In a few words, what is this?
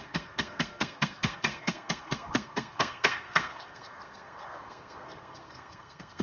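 clicking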